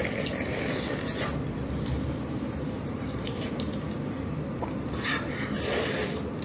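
Wet slurping and sucking mouth sounds of someone eating soft, fatty steamed fish from her fingers, in several short bursts over a steady low background noise.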